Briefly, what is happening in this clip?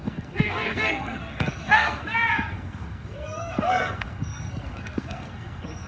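Players' voices calling out across an open grass field in bursts, with birds chirping.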